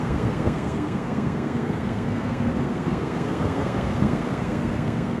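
Passenger train of executive-class coaches rolling past a platform: a steady rumble of wheels on rail, with a faint steady hum underneath.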